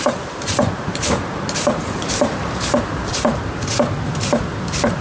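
Chef's knife slicing a white onion on a wooden cutting board: steady knocks of the blade on the board, about two a second, each with a short ring.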